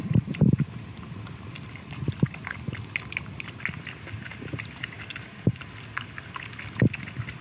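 Dog eating raw meat from a stainless steel bowl, lapping and slurping the liquid with many small wet clicks, and a few louder thumps, the loudest about five and a half and six and a half seconds in.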